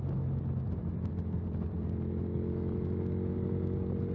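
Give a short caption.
Yamaha Virago XV535's 535 cc V-twin with a debaffled exhaust, rumbling steadily while riding at road speed. Its pitch rises and falls a little with the throttle.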